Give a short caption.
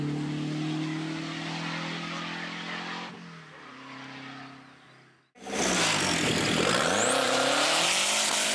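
Fiat 127's turbocharged 2.0 16-valve engine revving hard, its pitch swinging down and up several times.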